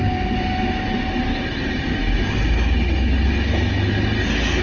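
Double-deck passenger train running past on the rails, a steady low rumble of wheels and coaches, with a faint high whine that fades out about one and a half seconds in.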